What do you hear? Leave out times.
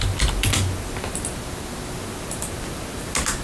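Computer keyboard typing.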